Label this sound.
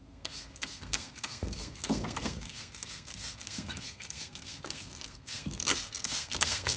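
spray bottle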